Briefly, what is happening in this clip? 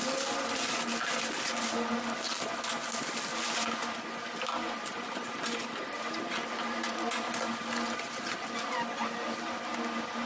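Packaging being handled: a paper manual, cardboard and plastic bags rustling and crinkling in irregular sharp crackles and clicks, over a faint steady hum.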